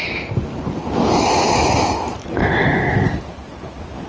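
A few faint breaths of a person exercising, each lasting about a second, against near silence.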